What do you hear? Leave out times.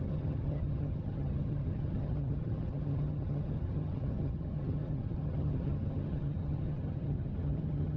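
Steady engine and airflow noise inside a passenger aircraft's cabin during the climb after takeoff: a deep, even rumble with a constant low hum running through it.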